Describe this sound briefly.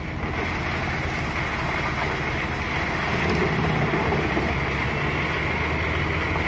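Truck-mounted Pezzolato drum wood chipper running under load, chewing through logs fed in by a crane grapple: a steady machine drone with crunching and splintering wood.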